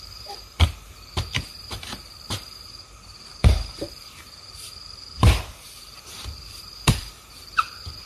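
About ten irregular chopping blows from a hand tool, the two loudest a little before and after the middle, with insects trilling steadily behind.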